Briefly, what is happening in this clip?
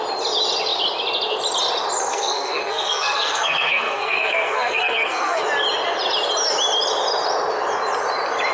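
Small songbirds singing and chirping without a break, a busy mix of high, quick notes, over a steady rushing background noise.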